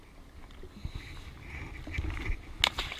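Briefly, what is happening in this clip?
Small waves lapping against the hull of an anchored jet ski over a low rumble of wind.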